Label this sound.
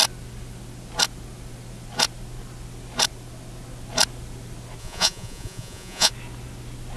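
clock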